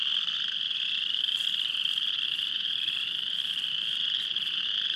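A loud spring peeper chorus, with other frogs mixed in: countless high peeps overlapping into one continuous, unbroken wall of sound.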